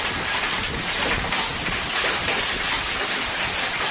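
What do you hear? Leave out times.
Heavy hail pelting down: a loud, steady, dense clatter of countless hailstones striking the ground, patio and foliage.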